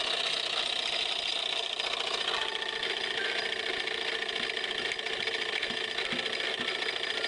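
Wilesco D36 model steam engine running fast with a rapid, even mechanical clatter as it drives a Wilesco M99 paper-strip pipe organ. The organ sounds only a few scattered held notes, one about two and a half seconds in, another a second later, and a third near the end.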